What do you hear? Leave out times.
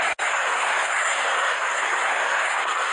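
Small mountain stream rushing over rocks in a shallow riffle, a steady, even rush of water.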